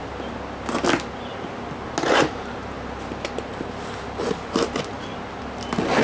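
Box cutter slicing through clear packing tape on a cardboard box: a string of short scraping, crinkling cuts, with the longest and loudest stroke about six seconds in.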